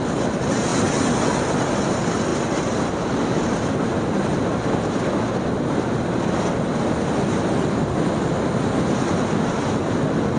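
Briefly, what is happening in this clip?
Steady rush of wind over the microphone from riding a motor scooter at speed, a dull even roar with no clear engine note above it, swelling slightly a couple of times.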